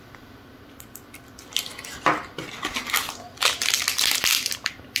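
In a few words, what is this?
candy wrapper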